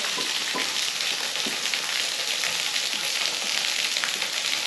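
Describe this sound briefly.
Waterfall splashing onto rock: a steady hiss of falling water with a fine, crackling patter.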